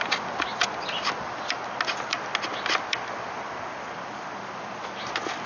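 A few sharp clicks and ticks over a faint steady outdoor hiss, scattered through the first three seconds, then a quieter stretch.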